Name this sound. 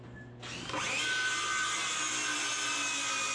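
circular saw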